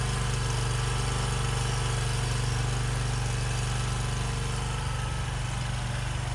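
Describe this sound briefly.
Kawasaki FS481V V-twin engine of an Exmark 36-inch Turf Tracer hydro walk-behind mower running steadily at an even speed while the mower is steered and turned by hand.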